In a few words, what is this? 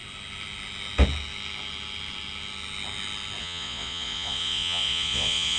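click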